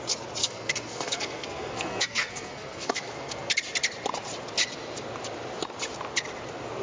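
Murmur of a large tennis-stadium crowd between points, with many short, sharp sounds scattered irregularly through it.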